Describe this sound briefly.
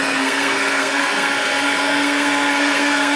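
A countertop blender runs continuously, puréeing tomato, onion and garlic.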